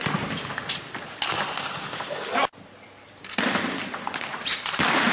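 Table tennis ball clicking back and forth off rackets and table in a rally, over background noise from the hall's crowd. The sound drops away abruptly a little before halfway, then the ball clicks resume, and the noise grows louder near the end.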